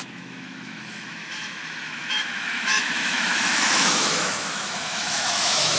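A road vehicle driving past on a wet street: a steady engine hum, a few short horn toots about one and a half to two and a half seconds in, then tyre hiss swelling to its loudest about three and a half seconds in as it goes by.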